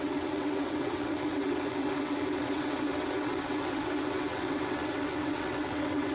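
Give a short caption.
Steady mechanical hum with two low droning tones, unchanging throughout.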